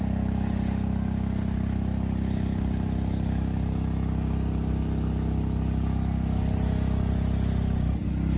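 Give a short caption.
Pressure washer engine running steadily while soap is foamed onto a pickup.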